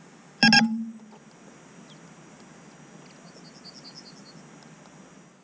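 A single short, loud beep about half a second in, buzzy in tone, with a low hum trailing off briefly after it. A few faint high chirps follow.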